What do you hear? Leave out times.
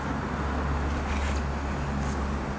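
Low rumble of a motor vehicle's engine running.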